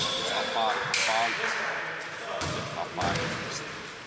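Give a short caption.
A basketball bouncing on a wooden gym floor during play, with sneakers squeaking and players' voices echoing in a large hall.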